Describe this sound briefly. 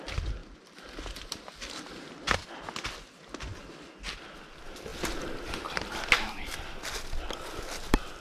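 Footsteps and crawling through dry leaf litter and twigs on a forest floor: irregular crunching and rustling, louder in places.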